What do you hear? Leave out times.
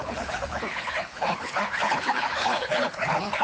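A flock of geese and ducks honking and quacking.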